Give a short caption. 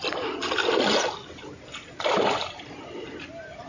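Water splashing as a small fish is hauled out on a hand line: a few short splashes.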